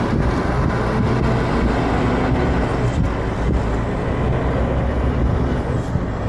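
Low, steady rumble of a heavy truck's engine, the Scania R540's V8 diesel, pulling away with a loaded hooklift container and trailer, heard from inside a car. Scattered short thumps run through it.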